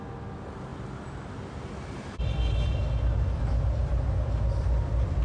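Downtown street traffic with bells ringing faintly under it. About two and a half seconds in, the sound jumps abruptly to a louder, deeper traffic rumble.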